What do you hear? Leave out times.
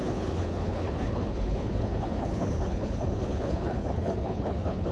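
Freight cars of a CN train rolling past on curved track, with a steady loud rumble of steel wheels on rail.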